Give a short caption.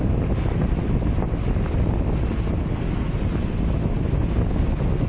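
Bangka outrigger boat under way: a steady engine drone under the rush of water along the hull, with wind buffeting the microphone.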